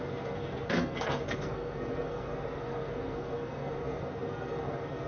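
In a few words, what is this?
room hum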